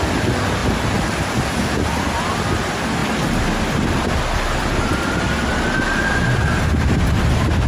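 Thunderstorm wind and rain hiss steadily on the microphone, with low gusts swelling near the end. A faint siren rises in pitch and holds for about a second and a half, about four and a half seconds in.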